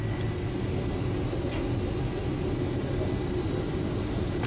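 Jet airliner taxiing, heard from inside the cabin: a steady low rumble of engines and cabin air.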